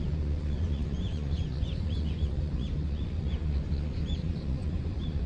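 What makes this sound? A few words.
bird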